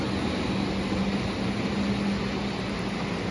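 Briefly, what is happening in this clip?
O gauge Lionel model train (electric locomotive pulling passenger cars) running on three-rail tubular track: a steady rumble of wheels and motor.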